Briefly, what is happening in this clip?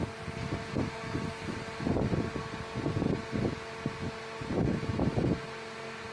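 A steady mechanical hum with several fixed pitches, under irregular dull thumps and scuffs that come in clusters.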